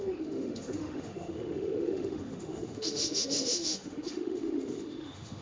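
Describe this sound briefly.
Domestic pigeon cooing over and over in a steady run of low warbling coos.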